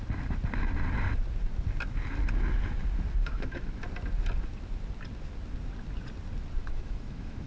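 Wind noise on the microphone, with rustling and scattered sharp clicks and taps as a perch is swung aboard a small aluminium boat and unhooked by hand; the clicks come thickest about three and a half seconds in.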